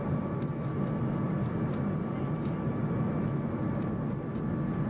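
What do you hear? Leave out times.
Boeing 737 cabin noise on final approach with the flaps extended: engines and airflow heard through the fuselage as a steady rush.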